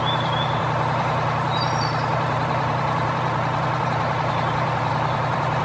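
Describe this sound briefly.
A truck engine running steadily as a constant low drone.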